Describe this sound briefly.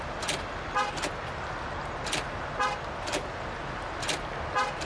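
The 2020 Mercedes-AMG G63's old-school mechanical central door locks cycling again and again, each a sharp solid click, about ten in all.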